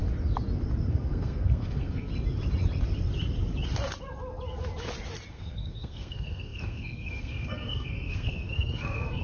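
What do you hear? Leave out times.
Wild songbirds calling.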